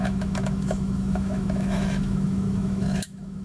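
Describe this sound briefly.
Nikon F4S film SLR's shutter and built-in motor drive firing in long continuous bursts, a steady mechanical run that stops and restarts a few times, with some sharper clicks of the camera's buttons.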